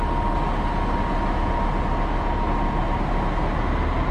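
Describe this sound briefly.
Putzmeister truck-mounted concrete pump running at a steady speed with a steady whine.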